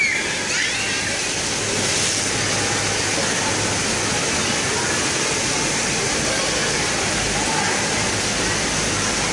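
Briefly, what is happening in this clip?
Steady rush of running water from an indoor water park's splash-pool water features.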